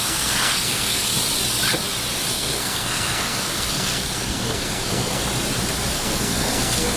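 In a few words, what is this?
running water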